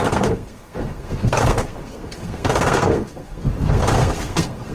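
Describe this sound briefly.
Waves slapping against the hull of a small cruiser as it rolls on an exposed mooring, heard from inside the cabin.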